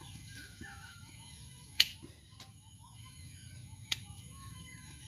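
Pruning shears snipping through small ficus branches: a sharp snip about two seconds in and another about four seconds in.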